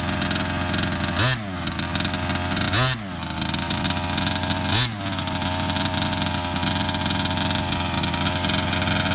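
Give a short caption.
Redcat Rampage 1/5-scale RC truck's two-stroke gas engine idling through a tuned pipe, with four quick throttle blips where the pitch jumps up and drops straight back to idle.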